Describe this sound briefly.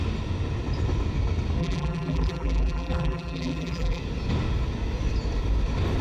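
Freight train of autorack cars rolling past, a steady rumble of steel wheels on rail with scattered clicks as the wheels cross rail joints.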